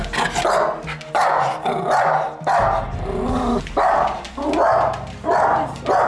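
Yorkshire terrier barking in a rapid series of about a dozen sharp barks, one to two a second: alarm barking at a pumpkin on the floor that the dog is afraid of.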